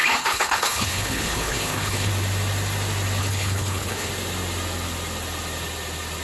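2010 Ford Ranger's 2.3-litre 16-valve four-cylinder engine cranked by the starter for under a second, catching about a second in and running a little faster at first before settling into a steady idle. It is the first start after a fresh oil change, run a few seconds to pump oil through the new filter.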